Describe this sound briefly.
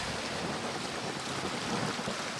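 Wind gusting on the microphone over a steady rush of water.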